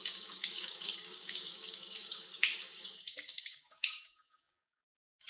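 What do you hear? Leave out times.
Kitchen mixer tap running into a sink.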